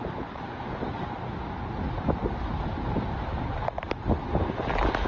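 Category 2 hurricane wind and heavy rain gusting hard and buffeting the microphone with low, rumbling blasts. A few sharp ticks come through about four seconds in and again near the end.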